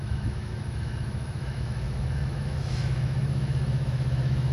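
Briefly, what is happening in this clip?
Diesel locomotive engine rumbling as the train approaches, growing slowly louder.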